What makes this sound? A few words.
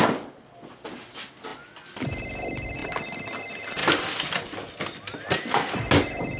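telephone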